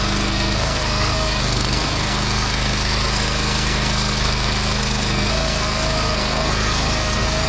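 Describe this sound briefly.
Small gas engine of a log splitter running steadily. Its note shifts several times as the hydraulic splitter is worked under load on white oak rounds.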